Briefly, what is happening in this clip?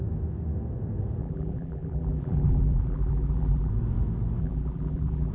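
Road noise inside a car cruising on a highway: a steady low rumble of tyres and engine with a faint steady hum.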